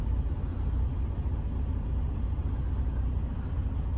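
Diesel semi-truck engine idling: a steady low rumble, heard from inside a truck cab.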